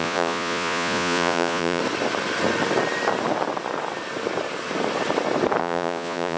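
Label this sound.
tractor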